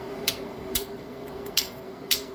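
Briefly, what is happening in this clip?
Hammerstone striking the edge of a stone biface in hard-hammer percussion flaking: a long series of sharp clicking knocks at an uneven pace, sometimes several in quick succession, over a steady low hum.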